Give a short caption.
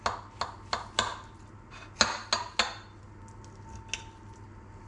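Knife and fork clicking and scraping against a ceramic plate.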